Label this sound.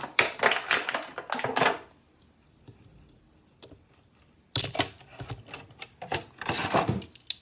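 plastic packaging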